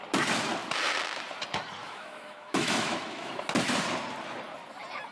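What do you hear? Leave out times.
Professional aerial firework shells, 2.5 to 5 inch, launching and bursting overhead from close range. About nine sharp bangs come at irregular intervals, several trailed by a crackling hiss.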